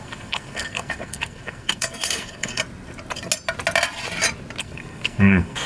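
Metal camp cookware and utensils clinking and clicking as they are handled, most busily in the middle, with a short low voiced grunt about five seconds in.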